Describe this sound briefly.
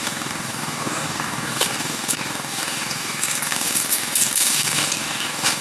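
Cucumber vines and leaves rustling, with scattered sharp snaps and clicks as cucumbers are picked by hand.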